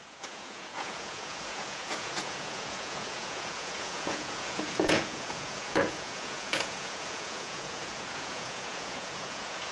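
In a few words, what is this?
wood knock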